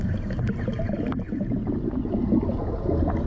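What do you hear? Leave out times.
Muffled underwater rumble and gurgling, heard through a GoPro's waterproof housing next to a scuba diver breathing out bubbles, with a wavering hum and a few sharp clicks.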